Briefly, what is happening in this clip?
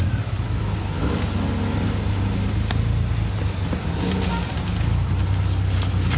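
Car engines running at low speed as cars pull past, with light clicks and rattles.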